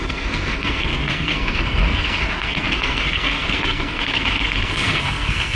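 Mountain bike rolling along a packed-dirt trail: tyres crunching over grit with a steady patter of small clicks and rattles from the bike, over a low rumble.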